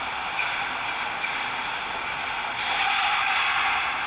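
Steady ice-rink background noise during play, a hissy wash with no voices, swelling briefly and getting brighter about three seconds in.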